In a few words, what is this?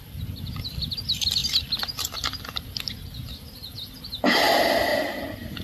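sigh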